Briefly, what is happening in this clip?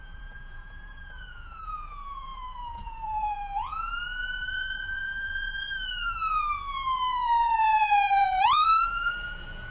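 Police siren on a California Highway Patrol Chevy Tahoe. It wails in slow sweeps.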